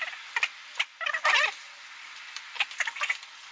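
A run of short, high-pitched squeaks and rubbing scrapes from gloved hands and a microfiber towel working against rubber and plastic engine parts around the fuel injectors. The loudest squeak falls near the middle.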